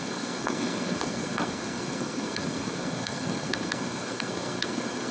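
Stylus tapping on a touchscreen: about ten faint, sharp taps at irregular intervals, two in quick succession a little past the middle, against near silence.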